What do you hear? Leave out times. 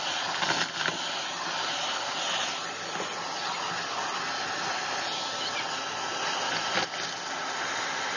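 Shark DuoClean vacuum running with its crevice tool, sucking up a pile of sequins, confetti and small craft bits from carpet, with small pieces clicking as they go up the tube.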